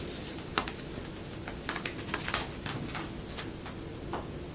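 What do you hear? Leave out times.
A crinkle cushion with rustling foil inside, crinkling faintly as a cat bites and kicks at it.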